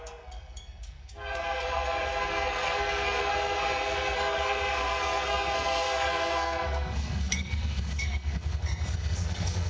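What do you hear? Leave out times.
Diesel freight locomotive's air horn sounding long, long, short, long, the grade-crossing signal, louder with each blast as the train approaches.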